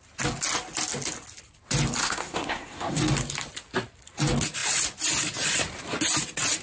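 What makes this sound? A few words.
scrub brush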